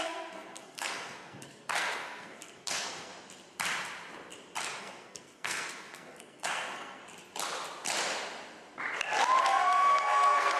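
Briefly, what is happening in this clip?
Girls' a cappella group.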